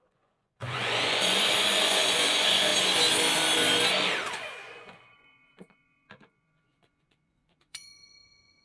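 Bosch compound miter saw starting up and cutting through a pine 1x4 at a 45-degree angle, the motor running for about three seconds, then released and spinning down with a falling whine while the blade rings faintly. A few light knocks follow, and near the end a sharp clack with a short metallic ring.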